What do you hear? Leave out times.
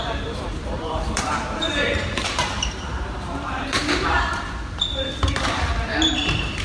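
Badminton rackets hitting a shuttlecock in rallies: sharp clicks at irregular intervals, echoing in a large sports hall, with people's voices chattering throughout.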